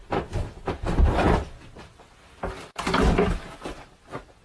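Knocks and thumps in a small room, door-like bangs in two clusters: one about a second in and a louder one a little after three seconds in.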